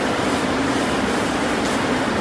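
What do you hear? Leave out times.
Steady loud roar of commercial kitchen ventilation, with a few sharp clicks now and then.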